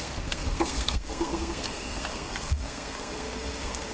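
Hands rummaging through paper raffle tickets in a container, a rustle with two sharp knocks, about a second in and near three seconds, over a steady low hum.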